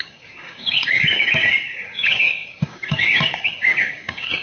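Several sharp knocks of a knife blade striking a hard wild nut to crack its shell, which doesn't break. Birds chirp throughout.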